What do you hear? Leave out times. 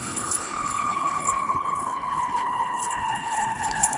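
Sirens wailing.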